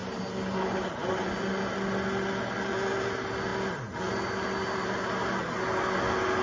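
Immersion blender running steadily, held at the bottom of a jar of egg and oil to emulsify it into mayonnaise; the motor dips briefly about four seconds in.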